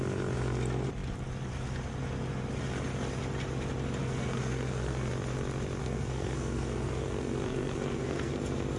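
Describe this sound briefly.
Kubota LX2610 compact tractor's diesel engine running at steady high revs while its front-mounted snowblower throws snow.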